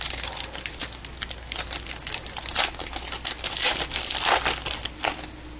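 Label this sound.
card pack wrapper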